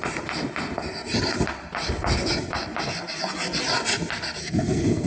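Chalk writing on a blackboard: scratchy strokes broken by a series of sharp, irregular taps as the chalk strikes the board.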